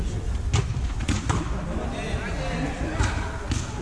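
A football being kicked on artificial turf: about four sharp thuds of the ball, over indistinct shouts from the players.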